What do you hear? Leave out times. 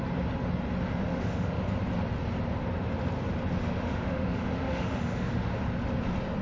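Steady low engine drone of a ship under way, with a faint steady tone above it and a wash of noise.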